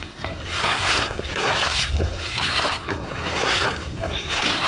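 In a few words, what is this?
footsteps in water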